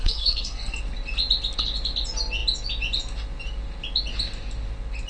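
Small birds chirping in quick, irregular short high chirps over a steady low hum.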